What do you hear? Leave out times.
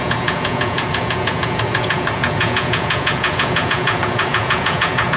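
Fine-mesh stainless strainer being shaken by hand while stock is strained through it.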